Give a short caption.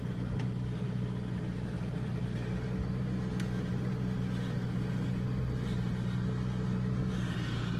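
Kubota combine harvester's diesel engine running steadily with a low, even hum, growing gradually louder as the machine comes closer.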